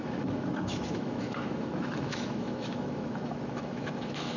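A paper sheet being handled and laid down on a table: soft rustling with a few faint light taps.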